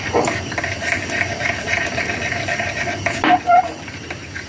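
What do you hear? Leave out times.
Metal spoon stirring in a small glass bowl, with a few sharp clinks of metal on glass.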